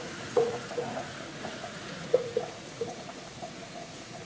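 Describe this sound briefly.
Raw rice frying in lard in an aluminium pot, a low steady sizzle, stirred with a wooden spoon.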